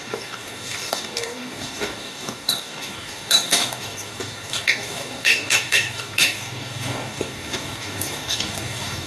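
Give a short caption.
Metal spoon and fork clinking against a glass bowl of instant noodle soup.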